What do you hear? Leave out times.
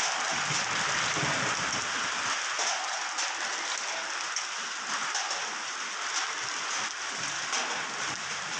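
Hail and heavy rain pelting a concrete rooftop: a dense, steady patter of countless small hits.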